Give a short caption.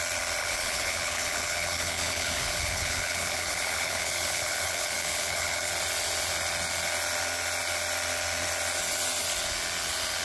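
Battery-powered cordless pressure washer running without a break: a steady whine from its electric motor and pump over an even, high hiss.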